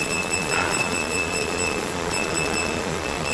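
Laser mould-welding machine firing pulses: a rapid, even train of faint ticks over a steady high-pitched whine, which breaks off briefly a couple of times in the second half.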